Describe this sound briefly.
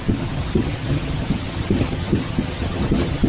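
Felt-tip marker writing on a whiteboard.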